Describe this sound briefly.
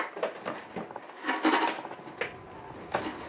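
Handling of a cardboard toy box and its packaging: scattered rustles and light knocks as the box is rummaged through.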